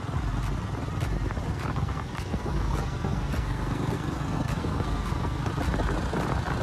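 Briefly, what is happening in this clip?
Small 110cc single-cylinder motorcycle engine running steadily while riding, over a low rumble.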